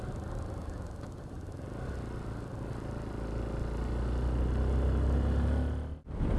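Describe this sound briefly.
Motorcycle engine and road noise while riding.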